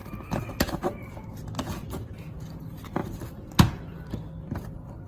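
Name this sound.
plastic prying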